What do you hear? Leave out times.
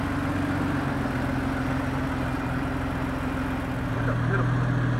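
BMW E24 635CSi's straight-six engine idling steadily after start-up, a steady low note with overtones.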